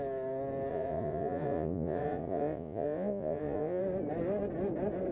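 KTM SX50 50cc two-stroke minibike engine at full revs, heard close from on board: it revs up just after the start, holds a steady high pitch for about two seconds, then rises and falls again and again as the throttle is opened and shut.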